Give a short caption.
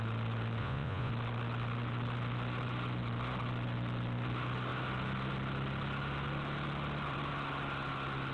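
Motorcycle engine running at a steady pace on the move.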